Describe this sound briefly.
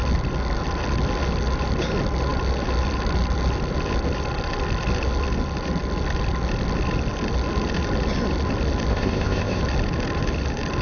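Wind rushing over the microphone of a handlebar-mounted camera on a fast road-bike descent: a loud, steady rumble that does not let up.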